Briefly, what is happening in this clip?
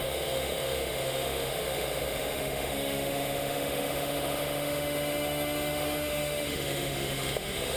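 Kawasaki KLX250SF's single-cylinder four-stroke engine through a Muzzy aftermarket exhaust, pulling the bike along at road speed. The pitch climbs slowly in each gear and drops at several gear changes.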